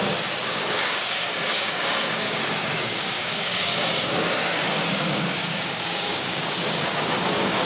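Pressure washer spraying a jet of water into a pickup truck's wheel well and frame, rinsing out degreaser: a steady hiss of spray with a low hum underneath.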